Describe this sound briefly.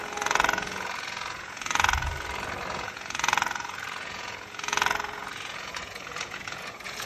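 Motorised spinning-butterfly cat toy running.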